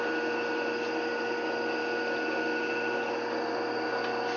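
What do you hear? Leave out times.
Drill press motor running steadily while its bit bores into a varnished wooden board.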